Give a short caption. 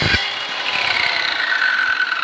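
INGCO corded circular saw running at speed with a steady high motor whine.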